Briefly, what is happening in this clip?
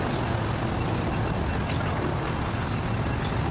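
Steady low rumble of road traffic passing, swelling slightly now and then.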